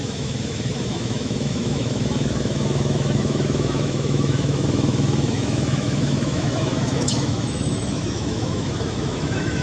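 A vehicle engine running, a low steady hum that swells in the middle and then eases, over a steady background hiss; a brief sharp click near seven and a half seconds in.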